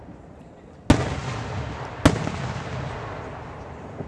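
Aerial fireworks shells bursting: two sharp, loud bangs a little over a second apart, each followed by a long rolling echo that slowly dies away, with a few faint pops near the end.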